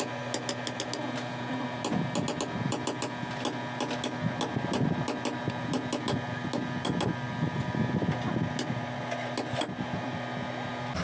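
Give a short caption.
Hand hammer striking a steel punch held against the bearing in an excavator's front wheel hub.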